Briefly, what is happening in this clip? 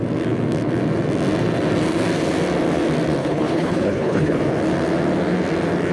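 A pack of small underbone racing motorcycles running together, many engines revving at once with overlapping rises and falls in pitch.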